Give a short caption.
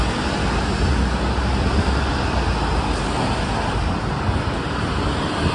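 Busy city road traffic: cars, buses and trucks passing close by in a steady wash of noise.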